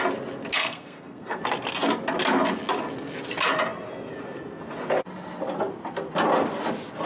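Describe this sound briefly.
Irregular metallic knocks, clinks and short scrapes of tools and parts being worked by hand at the steering column mounting in a Ford Model TT truck cab.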